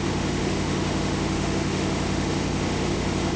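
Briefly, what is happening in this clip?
Jaguar F-Pace SVR's supercharged 5.0-litre V8 idling steadily through its valve-controlled exhaust.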